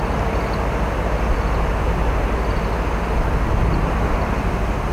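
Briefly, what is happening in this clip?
A road vehicle passing close by.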